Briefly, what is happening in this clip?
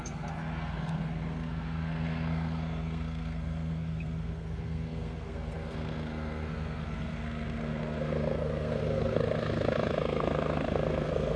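Air-ambulance helicopter approaching and descending to land, its rotor and engine noise growing steadily louder.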